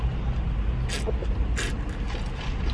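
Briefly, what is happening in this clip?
Scattered sharp clicks and crinkles of a plastic drink lid and paper cup being handled, over a steady low hum.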